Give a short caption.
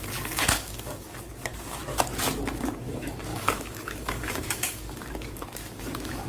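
Cardboard packaging being cut with scissors and torn and crumpled away from a battery, with scattered sharp snips, clicks and scrapes over continuous rustling.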